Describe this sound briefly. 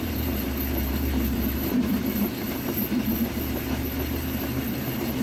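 Small metal lathe running under a turning cut, a steady motor and spindle hum.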